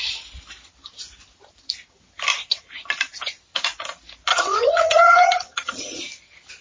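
Light clicks and rustles of small things being handled by hand, with a brief rising voice-like sound about four and a half seconds in.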